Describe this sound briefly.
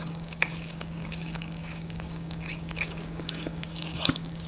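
Devon Rex cat chewing and biting raw duck gizzard, giving wet clicks and crunches at uneven intervals, the tough gizzard hard for it to chew through.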